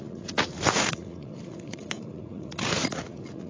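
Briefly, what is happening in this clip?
Scattered crinkling, clicks and scrapes from gloved hands working plastic gloves, a plastic pouch and food in a glass dish.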